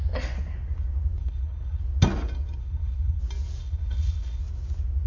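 A single sharp clack of a dinner plate or tableware on a table about two seconds in, over a steady low room hum. It is followed by a soft rustle lasting about a second and a half.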